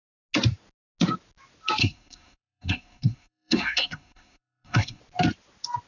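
A dozen or so short, faint clicks and taps at irregular intervals, with dead silence between them.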